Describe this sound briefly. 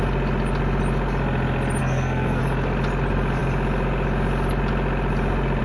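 Tractor engine running at a steady speed, with a few brief light knocks over the top.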